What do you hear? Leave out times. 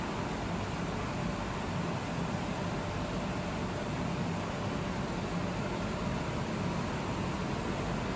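Wheat flour milling line running: a loud, steady mechanical rush of the mill's machinery and air system, with a faint steady tone held underneath.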